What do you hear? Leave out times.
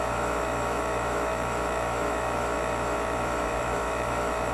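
Mastercool 69110 A/C refrigerant recovery machine running steadily, its compressor pulling refrigerant out of a car's A/C system into a recovery tank, with an even pulsing hum.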